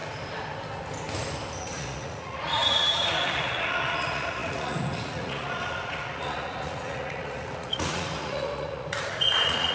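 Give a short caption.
Dodgeball players' voices in an echoing sports hall.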